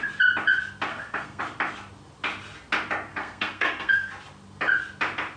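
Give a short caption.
Chalk writing on a chalkboard: a quick run of tapping, scratching strokes, with short high chalk squeaks a few times.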